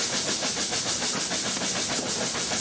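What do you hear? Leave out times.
Narrow-gauge 0-6-0 tank locomotive No. 823 steaming along at a steady pace, heard close up from the cab: a fast, even run of exhaust beats mixed with wheel clatter on the rails.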